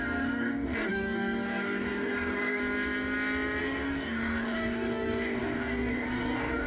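Race car engine under hard acceleration, heard from inside the cockpit: its pitch climbs steadily, drops sharply with an upshift just over half a second in, then climbs again, with a smaller step down past halfway.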